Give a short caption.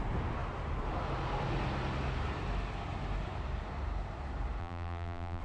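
Street traffic.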